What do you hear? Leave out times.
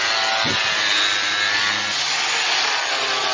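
Electric angle grinder sanding the face of a plywood door.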